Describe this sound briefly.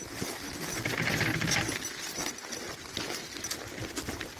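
Footsteps on a path of dry grass and weeds.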